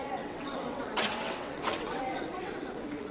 This recording is one of a series of recording mapping the changing soundscape of Saint-Denis (Recorded with the internal microphones of a Tascam DR-40).
27 May, ~11:00